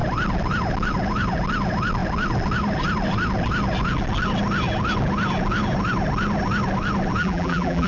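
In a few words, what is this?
police siren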